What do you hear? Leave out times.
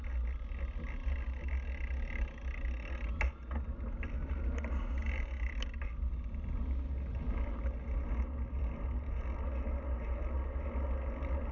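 A vehicle under way, giving a steady mix of engine and road noise with a heavy low rumble throughout.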